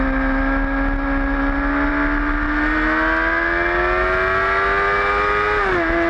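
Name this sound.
motorcycle engine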